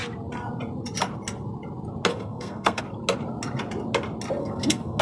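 Irregular sharp metallic clicks and taps, some fifteen of them, from a hand tool working on a Bosch inline diesel injection pump clamped in a vise, over a steady low background noise.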